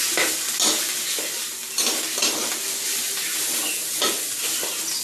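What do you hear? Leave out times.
Metal spatula scraping and knocking against a metal wok while stir-frying pork belly and fish balls in curry paste, over a steady sizzle. The strokes come irregularly.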